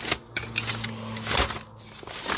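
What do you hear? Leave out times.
Hands rummaging through a bin packed with cordless power tools, batteries and cords: hard plastic tools knocking and clattering, with rustling.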